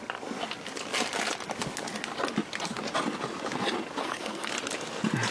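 Crisp, thin ginger snaps being chewed: faint, irregular crunching clicks.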